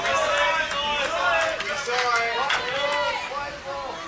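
High-pitched shouting voices of women soccer players calling to each other on the pitch, picked up by field microphones. A single sharp knock comes about two-thirds of the way through.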